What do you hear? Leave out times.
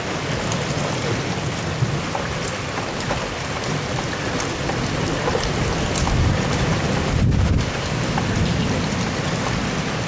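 Steady rain hissing during a thunderstorm, with three brief low thumps or rumbles spread through it.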